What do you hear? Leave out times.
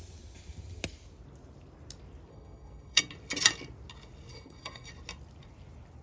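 Metal skewers clinking against a ceramic serving platter as they are set down.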